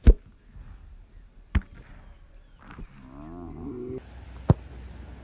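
Football kicked hard, a sharp thud just after the start, then a smaller thump about a second and a half later and another sharp strike near the end. A wavering drawn-out call, about a second long, comes between the second and third hits.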